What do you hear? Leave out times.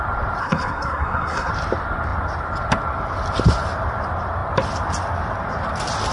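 Sharp wooden knocks of a short-handled hand tool striking firewood rounds, about eight spread irregularly.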